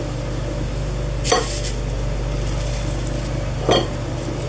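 Hands handling a ceramic bowl and cheesecloth while wrapping an egg in onion skins: two short light knocks, about two and a half seconds apart, over a steady low hum.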